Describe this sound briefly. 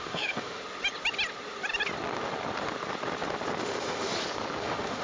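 Wind rushing over the microphone of a moving bicycle.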